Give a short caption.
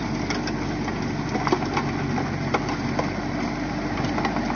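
New Holland Simba 30 mini tractor's diesel engine running steadily under load while puddling a flooded paddy with cage wheels and a rotary tiller, with water churning.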